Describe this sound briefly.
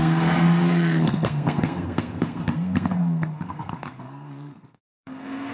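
Rally car engine at full throttle, its pitch climbing and dropping with each gear change as it comes past.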